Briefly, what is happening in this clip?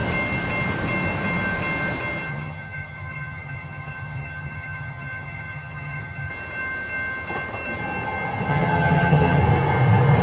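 Light-rail trains running past on street track.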